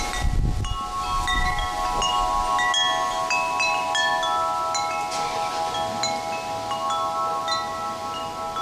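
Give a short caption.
Wind chimes ringing: several notes held and overlapping, struck at irregular moments, with short higher pings that grow sparser as the sound slowly fades.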